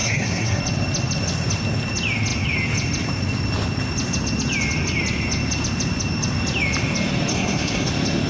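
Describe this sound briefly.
Outdoor ambience: insects drone steadily at a high pitch with a fast ticking pulse.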